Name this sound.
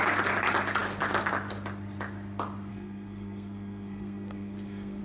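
applause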